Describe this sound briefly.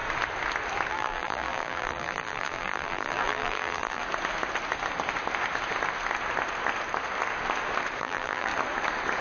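Congregation applauding, a steady patter of many hands with some loud, sharp individual claps close by.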